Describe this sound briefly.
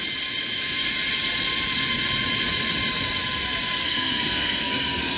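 Zip line trolley pulleys running along the steel cable at speed: a steady high whir whose main tone sinks slightly as the ride goes on.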